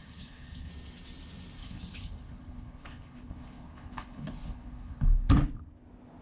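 Kitchen tap running for about two seconds, with a faint steady whistle in the flow. It is followed by a few light knocks and a loud thump of something set down near the end.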